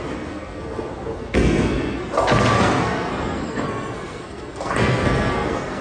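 Bowling alley sounds: a heavy thud about one and a half seconds in, then a crash of pins with a ringing clatter that trails off in a long rumble, and another crash swelling near the end, all echoing in a large hall.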